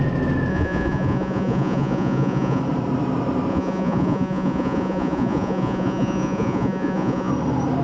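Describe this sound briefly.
2008 Orion VII NG HEV diesel-electric hybrid bus running.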